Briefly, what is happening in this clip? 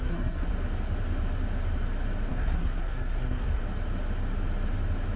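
Steady rumble of road traffic, strongest at the low end.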